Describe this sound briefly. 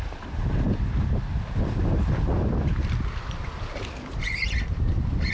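Wind buffeting the microphone, a steady low rumble in gusts.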